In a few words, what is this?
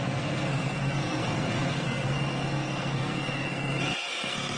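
hand mixer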